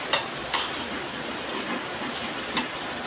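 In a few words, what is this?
spoon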